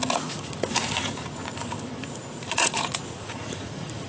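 A cleaver cutting the stalks off dried chillies on a wooden board: a few sharp knocks and crisp crinkles of the dry chilli skins. The louder ones come near the start and a little before the end.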